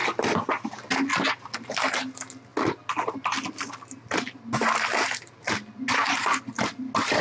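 Clear plastic shrink-wrap being torn and crinkled off a box of trading card packs, in irregular rustling, crackling bursts.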